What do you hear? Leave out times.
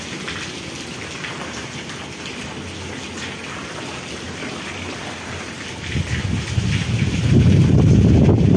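Heavy rain falling on a corrugated sheet roof and a waterlogged yard: a steady, even hiss.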